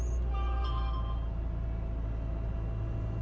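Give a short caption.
Skid-steer loader's diesel engine running steadily, a loud low rumble heard from inside the cab.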